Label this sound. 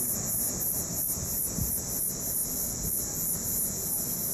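insect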